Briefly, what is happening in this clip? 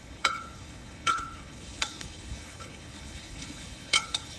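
Metal utensil clinking against a metal cooking pot: several sharp, uneven strikes, each ringing briefly.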